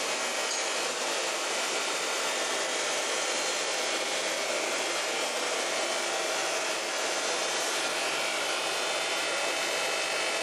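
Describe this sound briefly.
Bavelloni CR 1111 straight-line glass edging machine running, its grinding head working the edge of a glass sheet carried between pad conveyor tracks: a loud, steady motor whine and grinding hiss with several held tones.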